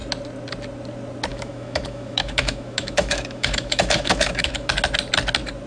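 Computer keyboard being typed on, a short sentence: separate key clicks, sparse at first, then a quicker run of keystrokes from a little before halfway, over a faint steady hum.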